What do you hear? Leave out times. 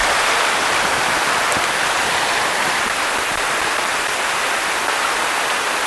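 Steady rush of water over a shallow trout-stream riffle.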